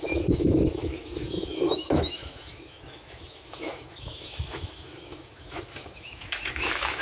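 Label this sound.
outdoor ambience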